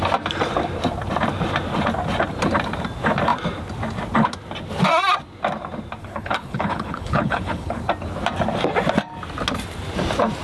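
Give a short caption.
Metal cookware and utensils clinking and clattering as they are handled, many small knocks and jingles throughout, over a low steady hum.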